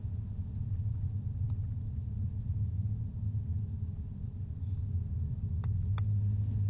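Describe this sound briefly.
Car cabin noise while driving.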